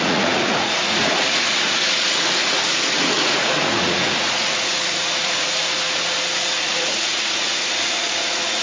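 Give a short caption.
Stihl pressure washer running steadily with its rotary turbo nozzle, the pump's hum under the hiss of the water jet spraying the wall.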